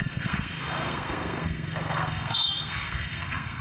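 Busy market background: people talking and a small engine running with a steady low hum for a second or two in the middle.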